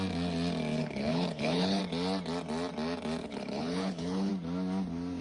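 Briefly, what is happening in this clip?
Model aerobatic plane's motor and propeller running hard, the pitch rising and falling with the throttle as it flies aerobatic manoeuvres and hangs on its propeller.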